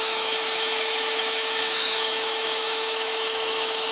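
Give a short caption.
Electric hand mixer running at one steady speed, a constant motor whine with the whirr of its beaters whipping meringue batter as orange food colouring is mixed in.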